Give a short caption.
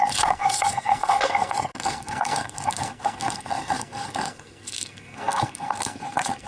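Dry-roasted whole spices (dried red chillies, star anise, cardamom, fennel, peppercorns) being crushed with a stone roller on a grooved stone grinding slab (shil-nora): dense, rapid crunching and grinding scrapes.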